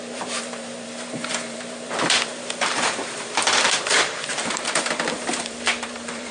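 Footsteps and sharp knocks and clicks as a door is unlatched and opened, the sharpest knock about three and a half seconds in. Near the end comes a brief high-pitched squeak, over a steady low hum.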